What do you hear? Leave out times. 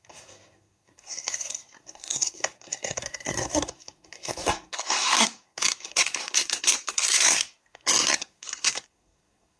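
Toy packaging being torn open.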